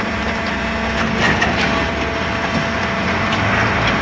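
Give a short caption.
Vertical concrete mixer pump running.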